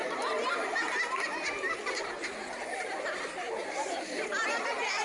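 Many girls' voices chattering and talking over one another.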